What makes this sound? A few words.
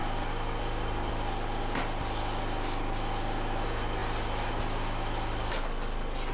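nail gun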